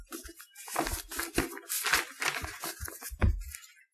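Paper rustling and crinkling in a string of irregular scrapes, as sheets are handled and shifted.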